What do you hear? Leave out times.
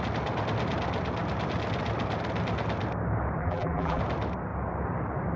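Rapid machine-gun fire over a steady aircraft-engine drone.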